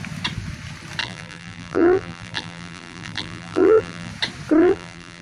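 White-breasted waterhen calling: four short rising calls spaced about one to two seconds apart, with brief sharp notes between them.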